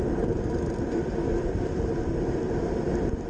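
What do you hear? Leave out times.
Steady rumble of wind on the microphone and road-bike tyres on asphalt, heard from a camera on a racing bicycle at speed.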